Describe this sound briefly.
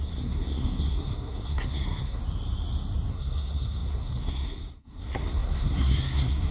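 Steady chorus of crickets or similar insects.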